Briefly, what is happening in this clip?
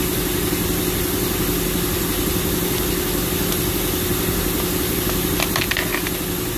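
Steady drone of an idling engine.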